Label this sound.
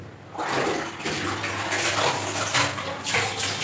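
water splashing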